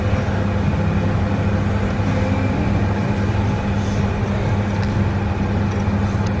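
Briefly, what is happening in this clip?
Steady low hum of running kitchen equipment.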